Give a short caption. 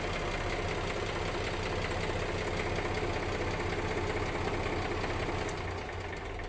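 Eicher 485 HD tractor's diesel engine idling steadily.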